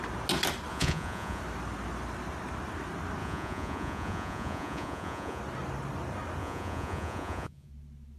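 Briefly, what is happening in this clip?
Motel room door handle and latch working as the door is opened and shut.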